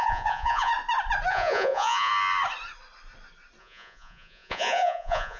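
A person laughing in a long, high-pitched squeal for about three seconds. It goes quiet, then a short burst of laughter comes near the end.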